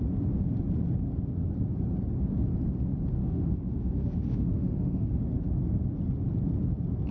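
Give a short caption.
Steady rumble of an Airbus A330-300 in its climb after takeoff, engine and airflow noise heard inside the cabin.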